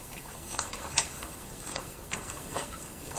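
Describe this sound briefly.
Biting and chewing corn on the cob.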